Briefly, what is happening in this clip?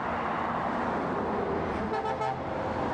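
Lorries and cars passing on a dual carriageway: steady tyre and engine noise.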